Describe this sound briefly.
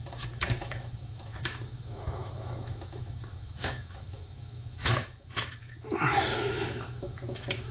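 Lock picking on a vintage Sargent pin-tumbler padlock: the steel pick ticks and scrapes faintly against the pins under heavy tension, with scattered small metallic clicks.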